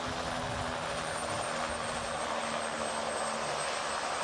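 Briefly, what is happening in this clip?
Bell 206 JetRanger helicopter running on the ground with its rotor turning: a steady high turbine whine over the rush of the rotor and engine.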